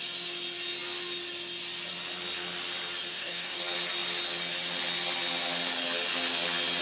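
Align T-Rex 450 Pro electric RC helicopter hovering: the steady high-pitched whine of its brushless motor and drive gears over the hum of the spinning rotor blades.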